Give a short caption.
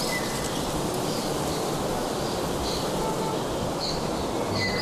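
Woodland ambience.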